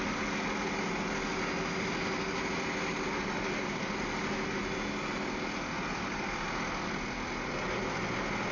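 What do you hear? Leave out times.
Industrial grinding wheel grinding the surface of a round steel billet: a steady grinding hiss over the machine's running drive.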